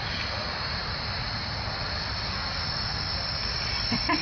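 Insects trilling in a steady, high, unbroken drone, cricket-like. About four seconds in, a brief cluster of sharper sounds is the loudest moment.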